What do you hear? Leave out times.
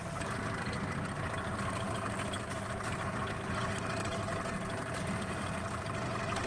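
Small outboard motor on an inflatable dinghy running steadily under way.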